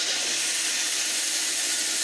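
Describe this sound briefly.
CNC plasma cutter torch cutting sheet steel.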